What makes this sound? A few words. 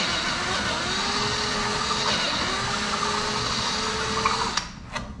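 cordless drill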